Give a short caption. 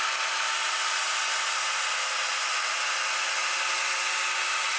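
Table saw running at full speed and cutting a notch in a window sill board, a steady even whine.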